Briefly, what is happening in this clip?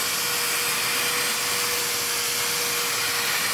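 Corded electric drill spinning a purple foam pad loaded with rubbing compound against a car door's clear coat, the compounding step that buffs out sanding haze. It runs at a steady speed with a steady whine.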